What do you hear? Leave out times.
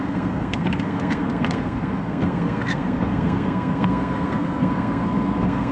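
Steady road noise inside a moving car on wet pavement: engine and tyre drone, with a faint steady whine and scattered light ticks.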